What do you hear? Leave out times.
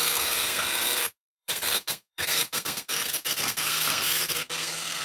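Corded angle grinder running against a thick drilled steel slab, grinding its surface, the motor's pitch dipping and wavering as it is pressed on and eased off. The sound cuts out completely for short moments several times.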